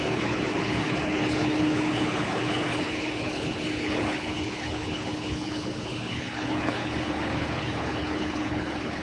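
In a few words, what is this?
machine hum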